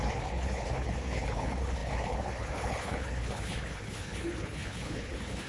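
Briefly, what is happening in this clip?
Two coupled East Midlands Railway Class 222 Meridian diesel units passing through a station at speed, with diesel engines running and wheels rumbling on the rails.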